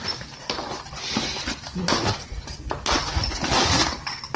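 Nylon tactical vest being handled: cloth rustling, with three sharp clicks from its fasteners spread through the few seconds.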